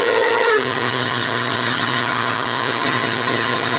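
Taig micro lathe running with a steady hum while a spring-mounted parting tool cuts through a 7/8-inch steel rod under a steady, oiled feed.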